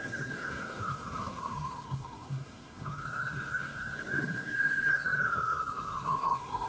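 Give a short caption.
A faint siren wailing: one tone that rises quickly to a high pitch, holds.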